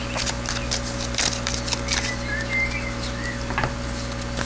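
Oracle cards being shuffled and handled: scattered light clicks and taps of card stock, over a steady low electrical hum.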